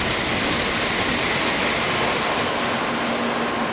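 Steady loud rushing noise of a Tokaido Shinkansen N700-series train running through the station on the through track at speed, with a steady hum underneath.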